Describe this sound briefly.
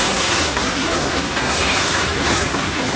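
Rail tank cars of a freight train rolling past: the wheels make a steady rumble and clickety-clack over the rail joints.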